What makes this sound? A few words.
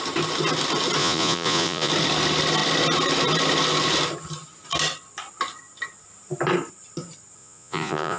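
sewing machine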